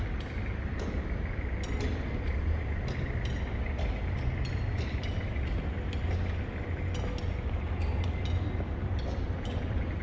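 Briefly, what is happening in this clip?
City street ambience: a steady rumble of traffic, with frequent small clicks and clinks throughout.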